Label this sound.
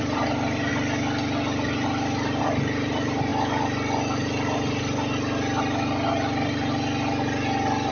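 boat engine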